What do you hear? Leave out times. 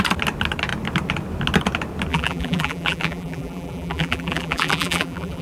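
Fast typing on an ROG Strix Scope II 96 Wireless mechanical keyboard with ROG NX Snow switches and sound-dampening pads inside: a dense, steady patter of keystrokes.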